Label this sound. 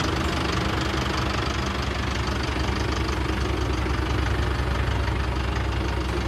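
truck engine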